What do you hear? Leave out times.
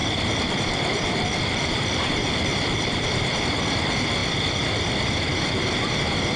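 Steady chirring of night insects, an unbroken high drone, over a low background rumble.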